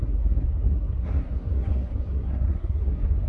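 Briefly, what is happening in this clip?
Volvo B7TL double-decker bus on the move, heard from inside the passenger saloon: its six-cylinder diesel engine and drivetrain make a steady low rumble, with the engine note rising and falling as the bus pulls away and eases off.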